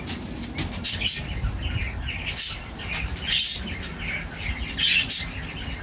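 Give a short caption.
Small birds chirping, with short high calls scattered throughout.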